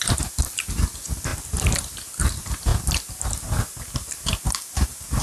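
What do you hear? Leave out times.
Close-miked crunching and chewing of Oreo cookies: crisp bites and crunches following one another irregularly, with no pause.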